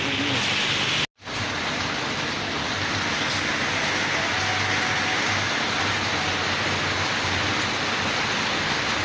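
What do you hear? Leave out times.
Steady rain falling, a constant hiss of rain on the surfaces around.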